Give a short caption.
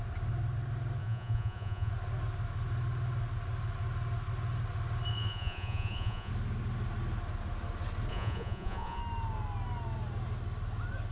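Off-road truck engine running steadily at a low, even speed, with a deep pulsing rumble.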